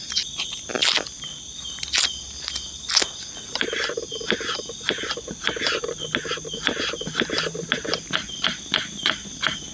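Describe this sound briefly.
Small knife chopping shallots on a wooden cutting board.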